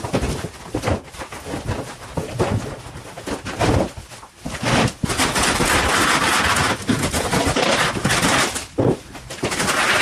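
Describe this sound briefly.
Loose plaster and old paint being scraped off a wall by hand, in irregular rasping strokes with scattered knocks and the clatter of chips.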